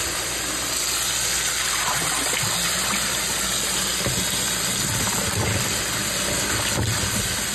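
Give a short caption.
Kitchen tap running into a bowl of peeled potatoes in a sink.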